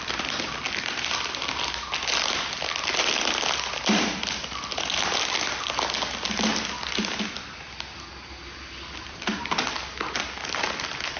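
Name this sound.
plastic wrapping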